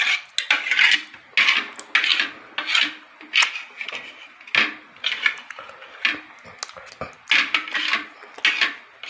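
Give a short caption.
Metal eating utensil clinking and scraping against a ceramic bowl while scooping up rice, in quick, irregular strokes.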